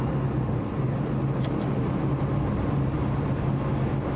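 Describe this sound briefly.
Dodge Ram camper van driving on a highway, heard from inside the cab.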